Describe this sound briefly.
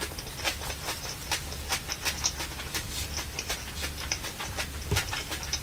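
A person chewing mouthfuls of fresh leafy greens close to the microphone: irregular crunches and mouth clicks that come in bursts, over a low steady hum.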